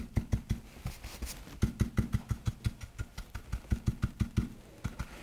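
Round bristle stippling brush dabbing rapidly on a painted wooden molding, a steady patter of soft taps about five or six a second with a brief lull about four and a half seconds in. This is a subtractive stipple: the dabbing lifts some of the wet metallic glaze to leave a soft shimmer.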